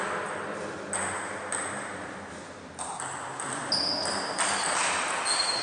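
Table tennis ball clicking off the paddles and the table: a few scattered hits, then a quicker run of a rally from about three seconds in. Two short high squeaks come in the second half.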